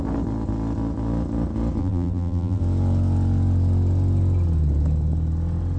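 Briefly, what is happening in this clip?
A car engine heard from inside the cabin as the car is driven slowly.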